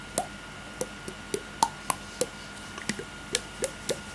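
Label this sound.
clicks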